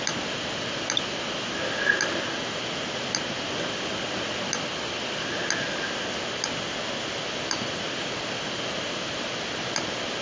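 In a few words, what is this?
computer mouse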